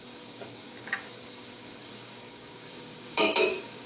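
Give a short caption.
Onions and garlic sizzling quietly in oil in a stainless steel pot while a wooden spoon stirs them, with sharp knocks against the pot.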